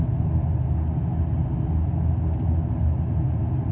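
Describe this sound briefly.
Jet airliner heard from inside the cabin while the plane taxis: a steady, loud low rumble of engines and wheels on the ground, without change in level.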